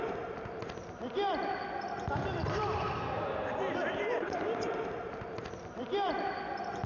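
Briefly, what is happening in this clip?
A futsal ball being kicked and bouncing on a hard indoor court, with scattered sharp knocks and players shouting in an echoing hall.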